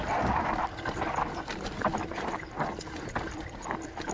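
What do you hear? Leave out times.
Mountain bike rolling along a rough dirt singletrack: a steady rumble of wind on the microphone and tyres on dirt, with irregular rattles and knocks from the bike over bumps and ruts.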